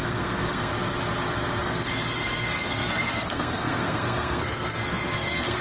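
Vertical bandsaw running with a steady hum while its blade cuts through a vacuum-formed black HDPE sheet, trimming off the excess scrap edge. Two cuts, about two seconds in and again near five seconds, each giving a high, steady ringing whine for a second or two.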